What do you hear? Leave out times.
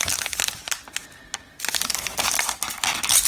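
The wrapper of a 2022 Topps Allen & Ginter X baseball card pack being torn open and crinkled by hand.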